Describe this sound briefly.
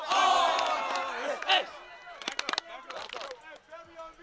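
A team of football players shouting a chant together, loud long-held unison calls broken by short pauses.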